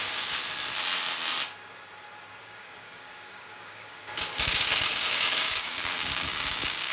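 MIG welding arc crackling as a bead is run on a steel tube where it meets a plate, in two runs: the first stops abruptly a little over a second in, and after a quiet pause of nearly three seconds the second starts and runs until just before the end.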